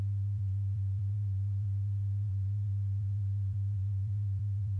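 A steady low-pitched hum: one unchanging tone with fainter overtones above it, holding at a constant level.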